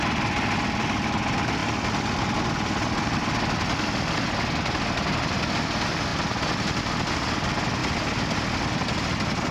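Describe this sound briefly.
Fishing boat's engines running steadily, a loud continuous drone with no change in speed.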